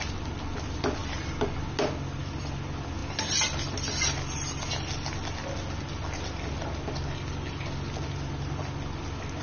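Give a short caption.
Silicone spatula stirring and scraping thick badam halwa around a nonstick pan as it cooks in ghee, with a soft sizzle and scattered small clicks.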